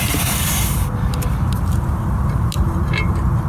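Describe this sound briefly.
Hand-work on a pump during assembly.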